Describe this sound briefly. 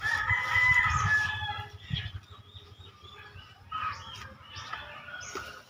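Gamefowl roosters crowing.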